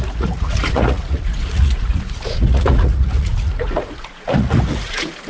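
Wind rumbling on the microphone aboard a small open fishing boat, with scattered light knocks and faint short sounds; the rumble drops away briefly about four seconds in and again near six.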